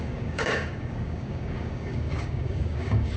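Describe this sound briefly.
Kitchen work noise.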